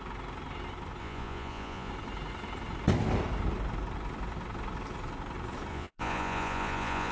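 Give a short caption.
Kartar 5936 60 hp tractor's diesel engine idling steadily.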